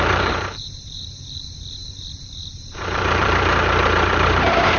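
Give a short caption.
A small motor running with a dense buzzing noise.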